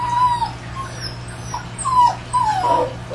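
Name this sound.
dog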